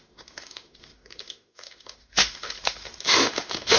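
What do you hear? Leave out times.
Plastic trading-card pack wrappers being torn open and crinkled by hand, in irregular bursts with short pauses and a few sharp clicks.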